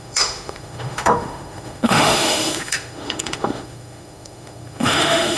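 Socket ratchet working the bolts on a rear differential cover. There is a sharp snap as a bolt breaks loose, another about a second later, then two spells of quick ratcheting clicks, each under a second long.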